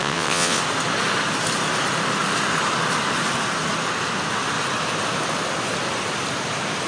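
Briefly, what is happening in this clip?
Steady outdoor background noise, an even rushing hiss that fades slightly, with a couple of faint clicks.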